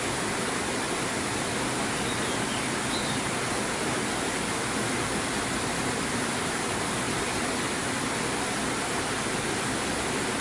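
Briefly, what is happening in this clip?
Steady rush of flowing water, an even hiss with no change in level throughout. Faint high chirps come through a couple of times.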